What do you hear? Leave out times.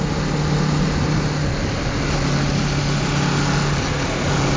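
Kawasaki Z650's parallel-twin engine running at fairly steady cruising revs, heard from the rider's seat.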